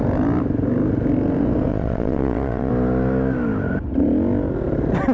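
Single-cylinder supermoto motorcycle engine under way, revving with its pitch rising and falling, and a short break in the sound about four seconds in.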